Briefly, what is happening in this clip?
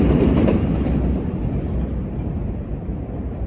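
A New York City subway train of R188 cars running on the Flushing Line's elevated track.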